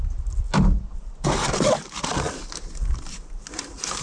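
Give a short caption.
Plastic parts bags crinkling and a cardboard box rustling as seal-kit parts are handled.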